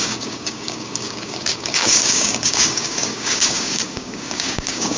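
Puppy nosing and mouthing an orange slice on a hardwood floor: faint scattered clicks and rustles, with a brief louder rustle about two seconds in and a sharp tick near the end.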